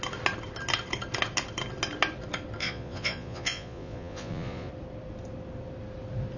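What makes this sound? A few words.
teaspoon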